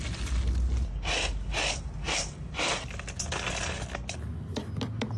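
Four scraping strokes in a metal cooking pan, about two a second, then roasted peanuts trickling from a hand into a stainless steel bowl, with a few sharp clicks against the metal near the end.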